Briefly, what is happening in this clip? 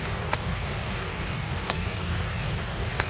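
Steady outdoor hiss of forest ambience.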